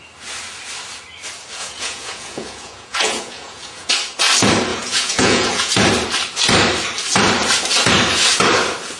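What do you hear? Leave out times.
A long series of hard strikes.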